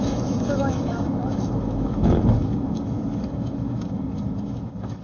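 Low, steady road and engine rumble of a moving car heard from inside the cabin, with a brief louder thump about two seconds in, growing quieter toward the end.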